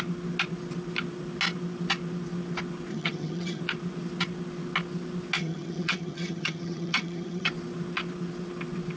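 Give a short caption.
Fret rocker tapping and rocking on the frets of a Harley Benton TE-62CC's maple neck, giving many irregular light clicks as it is moved from fret to fret to find high frets. A steady low hum runs underneath.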